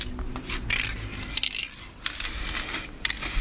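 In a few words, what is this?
spray can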